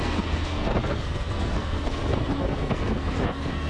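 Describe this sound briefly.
Strong gusty wind buffeting the microphone of a moving vehicle: a loud, steady low rumble with faint steady tones underneath.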